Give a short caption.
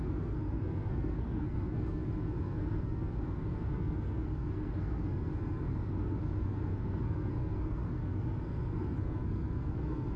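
Steady cabin noise inside an Airbus A220 on approach: the rumble of airflow and its Pratt & Whitney PW1500G geared turbofans, with a few steady humming tones over it.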